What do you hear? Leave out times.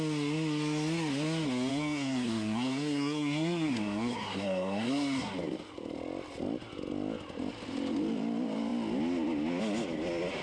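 KTM enduro dirt bike engine under the rider, held at high revs that rise and fall slightly.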